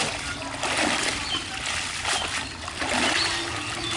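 Wet cast net being hauled out of a pond's shallow edge: water splashing and streaming off the mesh in about four surges.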